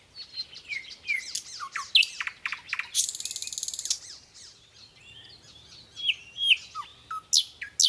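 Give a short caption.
Nightingale singing: phrases of rapid repeated notes and short whistles, each ending in a fast, dense trill. There are about four phrases.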